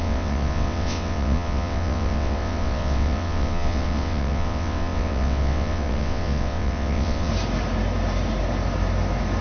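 Window air conditioner running with a steady low hum and even hiss.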